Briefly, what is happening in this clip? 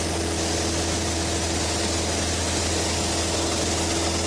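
Piston engine and propeller of a small single-engine airplane droning steadily in flight, heard inside the cabin together with the rush of air.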